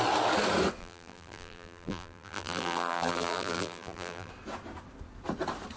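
Notched steel trowel dragged through wet mortar on a plywood subfloor: two long scraping strokes, each about a second long, roughly two seconds apart.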